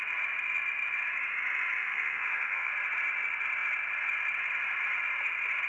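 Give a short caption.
Steady, loud hiss on the Apollo air-to-ground radio voice link, an open channel carrying no words.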